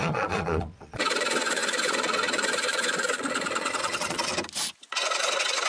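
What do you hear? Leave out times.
Band saw blade cutting through a wooden axe-handle blank in four short passes.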